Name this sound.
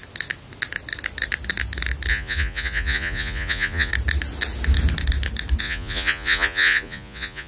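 fingernail tapping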